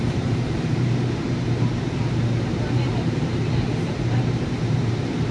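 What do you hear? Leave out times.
Inside a light-rail car running at steady speed: a constant low hum with rumbling wheel and track noise, unchanging in level.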